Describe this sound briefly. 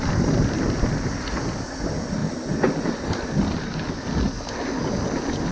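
Wind buffeting the microphone over an uneven rumble and scattered knocks and rattles from a bike riding an enduro trail at speed.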